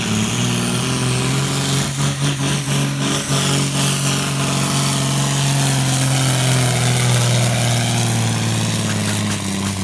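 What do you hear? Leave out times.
A John Deere tractor's diesel engine working hard under full load while pulling a weight sled.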